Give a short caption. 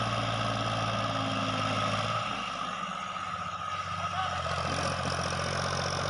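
Farm tractor's diesel engine running hard under heavy load, straining to pull a trolley stacked with eucalyptus logs out of loose sand.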